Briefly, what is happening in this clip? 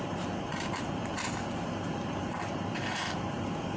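Sucking and slurping through a straw pushed into thick vanilla ice cream.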